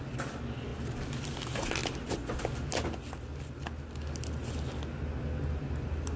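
Slime being pressed and poked with fingers, giving soft crinkling crackles, with a couple of sharper clicks about one and a half and two and a half seconds in.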